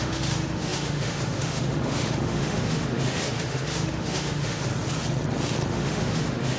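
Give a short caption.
Small motor scooter's engine running steadily while riding along a road, with road and wind noise.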